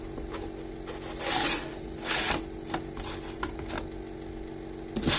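Handling noise from plastic wrestling action figures being moved and posed close to the microphone: a few short rustling, scraping bursts, the biggest about a second in, again near the middle and near the end, over a steady low hum.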